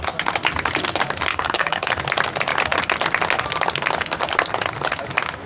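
A small audience clapping, many separate hand claps in a quick patter that dies away just before the end.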